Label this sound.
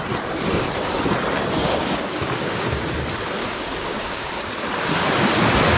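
sea waves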